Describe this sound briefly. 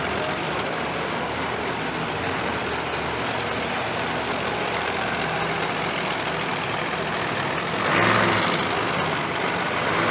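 Monster truck engines running loudly and steadily at idle.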